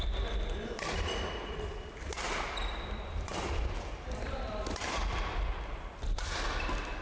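Badminton rally: racket strings hitting a shuttlecock six times, a sharp crack every second or so, echoing in a large gymnasium.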